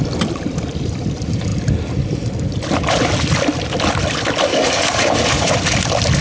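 Water splashing in quick, irregular bursts from about two and a half seconds in, over a steady low rumble.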